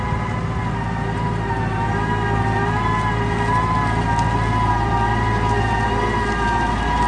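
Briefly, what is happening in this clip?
CAT M315D wheeled excavator driving, its diesel engine running under a steady high whine that wavers slightly in pitch. The sound grows louder as the machine comes closer.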